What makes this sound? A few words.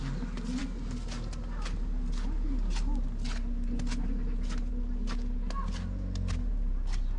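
footsteps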